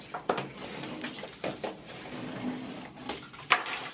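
A bunch of keys jingling and scraping as they slit the packing tape on a cardboard box, with a few sharp clicks and knocks against the box.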